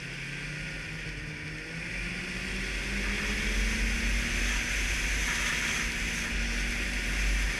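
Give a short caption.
Snowmobile engine running under way.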